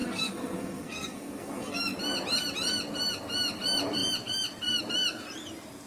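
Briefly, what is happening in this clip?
Noisy miners giving their alarm call: rapid runs of high, arched, whistled notes in two long bouts, with scattered single notes between. Lower, rougher sounds run underneath.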